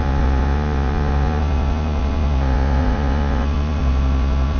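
Steady electrical mains hum with a faint buzz, with no other sound standing out.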